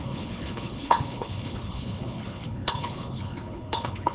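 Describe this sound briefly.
Steel spoon beating eggs with drumstick leaves in a stainless steel bowl: a steady wet swishing and scraping, with a short clink of spoon on bowl now and then.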